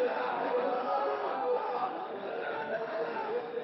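An audience of men talking among themselves: many overlapping voices in a low, steady murmur, with no single voice standing out.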